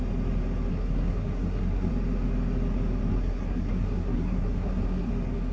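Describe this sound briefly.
A vehicle engine running steadily, an even low hum.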